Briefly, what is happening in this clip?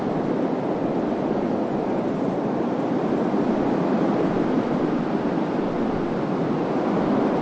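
Wind blowing steadily, a continuous low rushing noise with only slight swells in level.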